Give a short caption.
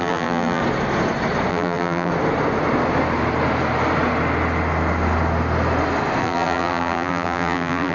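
KiHa 183 series diesel express train departing.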